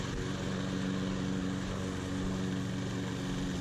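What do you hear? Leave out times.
Cub Cadet SC900 23-inch self-propelled walk-behind lawn mower, its 190cc engine running steadily under load while mowing grass.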